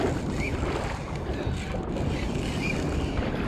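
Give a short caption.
Steady wind noise on the microphone over sea water splashing around a kayak in breaking surf.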